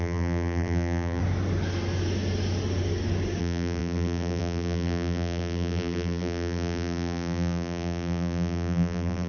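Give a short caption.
Diesel engine of a heavy red construction crane running steadily with a deep drone.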